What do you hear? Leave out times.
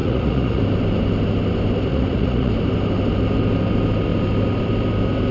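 Car driving along a snow-covered road: steady engine hum with tyre and road noise.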